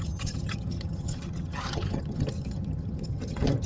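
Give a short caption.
A bunch of keys jangling in hand.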